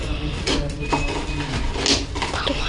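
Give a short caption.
Low, indistinct talk with a few short sharp clicks and knocks scattered through.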